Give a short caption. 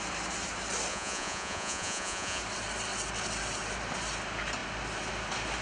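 A fire engine's motor running steadily under the even rush of a large building fire.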